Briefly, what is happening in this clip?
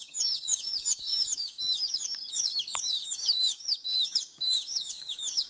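A brood of day-old chicks peeping without pause, many short high chirps overlapping.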